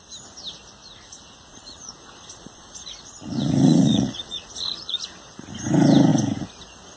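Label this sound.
dog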